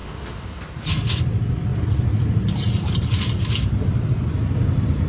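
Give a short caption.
Steel wire hooks clinking against each other and the stainless steel pot as a handful is lifted out, in a few short bursts. A steady low rumble runs underneath.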